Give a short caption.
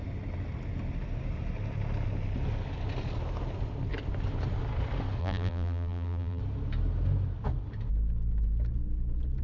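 Jeep Wrangler driving a muddy, rutted dirt trail.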